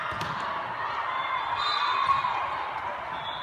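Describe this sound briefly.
Volleyball tournament din in a large hall: many overlapping voices of players and spectators, with the sharp slaps of volleyballs being hit and bouncing on the court floors.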